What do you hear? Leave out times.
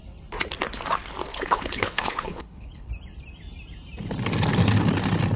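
Small scoopfuls of wet concrete being handled, scraped and poured, heard as clicks and wet crackles, in stretches that alternate with louder stretches of steady low noise.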